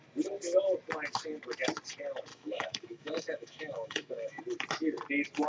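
Trading cards being flipped through by hand, with a run of light clicks and snaps as the cards slide off the stack, the sharpest about five seconds in. A faint voice is talking under it.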